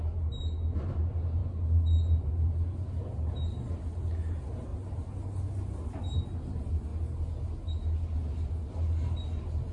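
KONE traction elevator cab travelling upward: a steady low rumble and hum of the ride, with short high beeps recurring every second and a half or so.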